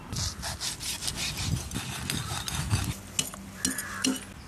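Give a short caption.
A heavy blade scraping the skin and fins of a large seer fish: a quick run of rasping strokes.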